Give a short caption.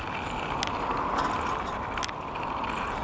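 Riding a bicycle on asphalt: a steady rush of wind on the microphone mixed with tyre noise, with a few light clicks.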